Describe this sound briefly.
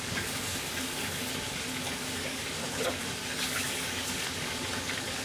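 Chicken karaage deep-frying in a pot of oil.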